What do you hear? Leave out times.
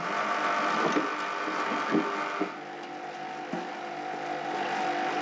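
A stiff brush scrubbing a cast-aluminium Harley Sportster fork yoke in a parts washer, knocking against the casting now and then, over the steady hum of the washer's pump feeding its solvent nozzle.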